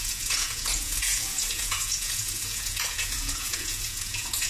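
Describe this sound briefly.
Hot oil sizzling steadily around a piece of threadfin fish pan-frying in a wok, with scattered small crackles and pops throughout.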